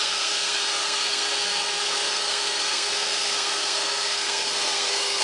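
Electric circular-blade slicer running as its spinning blade cuts down through a hamburger: a loud, steady motor whine with a hiss, which cuts off abruptly near the end.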